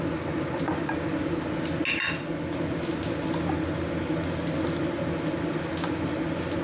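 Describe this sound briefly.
Spoon clinking and scraping against a glass jar and a ceramic plate while thick shrimp paste is scooped out and dropped onto the food: a handful of separate sharp clinks.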